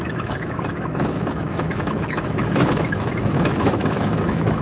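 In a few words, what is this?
car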